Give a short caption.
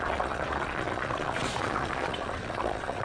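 Yellow fish broth bubbling at a steady boil in a frying pan, a continuous crackle of small bubble pops.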